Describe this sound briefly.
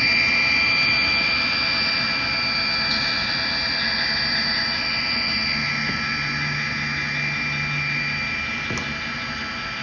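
An N scale model freight train with DCC sound locomotives running along the track.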